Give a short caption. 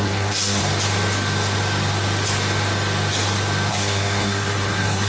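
Vacuum RF roller body-contouring machine (Velashape-type) running during treatment: a steady low hum with a regular throb under it, from its suction working through the roller handpiece. Scattered light clicks come as the handpiece is worked over the skin.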